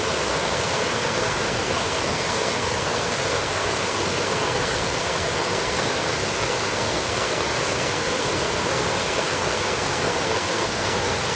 猴洞坑瀑布, 礁溪鄉白雲村, Jiaoxi Township - Waterfalls
Waterfalls
Zoom H2n MS+ XY